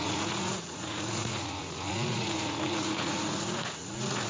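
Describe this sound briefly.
Backpack brush cutter's small petrol engine cutting tall overgrown grass.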